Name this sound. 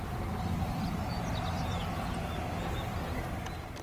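level crossing bell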